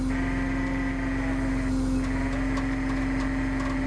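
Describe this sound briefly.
Tow truck engine and hydraulic winch running under load, pulling a car out of a ditch.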